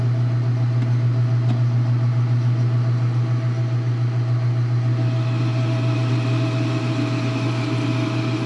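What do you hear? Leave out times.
Metal lathe running with its chuck spinning while a homemade boring bar cuts a drilled hole in a metal lug out to size.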